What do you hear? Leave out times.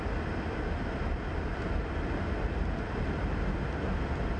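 Covered hopper cars of a freight train rolling past, a steady low rumble of steel wheels on rail, heard from inside a car.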